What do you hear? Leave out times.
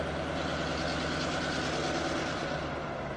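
Diesel locomotive engine running steadily close by.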